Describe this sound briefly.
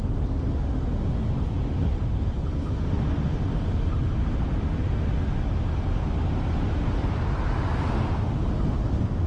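Steady low road and engine rumble of a car driving at moderate speed, heard from inside the cabin.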